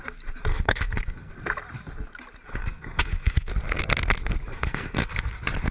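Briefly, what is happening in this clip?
Wind rumbling on the microphone of a small camera that is moving about, with many knocks and rubs of handling noise.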